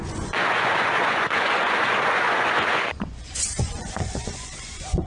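Steel-wire chimney brush, weighted with old hammer heads, rasping up through a sooty brick flue for about two and a half seconds. Then come a few sharp knocks as the brush and weights come out over the top of the chimney.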